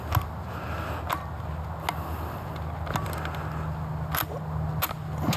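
Mauser C96 'broom handle' pistol being handled and its action worked: six sharp metal clicks spread unevenly over several seconds. A piece of brass has stuck in the pistol.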